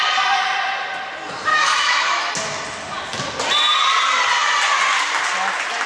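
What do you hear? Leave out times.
Volleyball rally in a gymnasium: several sharp smacks of the ball being struck, amid shouting and cheering voices that echo in the hall.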